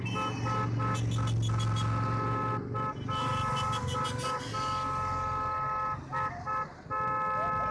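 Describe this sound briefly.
A column of motorcycles riding past, with horns sounding in long, nearly continuous blasts and engines revving up now and then.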